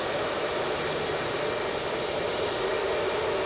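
Steady rush and hum of a room full of Bitmain Antminer S19-series ASIC bitcoin miners running, their cooling fans all spinning at once.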